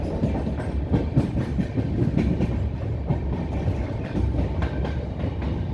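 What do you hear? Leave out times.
A train running along the track, heard from inside a moving carriage: a steady low rumble with wheels clattering and clicking over the rails.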